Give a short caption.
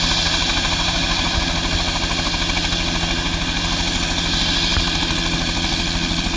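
Bell 206 JetRanger helicopter running on the ground, its Allison 250 turboshaft and main rotor turning steadily.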